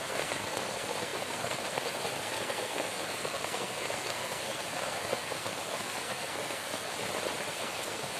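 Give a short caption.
Heavy rain falling steadily on a simple shelter of grass and leaves and on the foliage around it.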